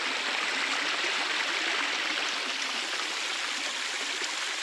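Shallow forest stream splashing over a low step of rocks, heard close up: a steady, loud rushing of water.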